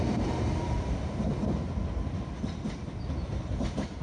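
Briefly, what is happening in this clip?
Newag Impuls 36WEa electric multiple unit running along the platform.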